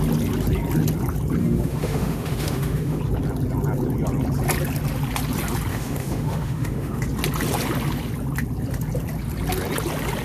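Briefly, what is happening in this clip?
Lakeshore water ambience: light water trickling and lapping around the rocks over a steady low drone.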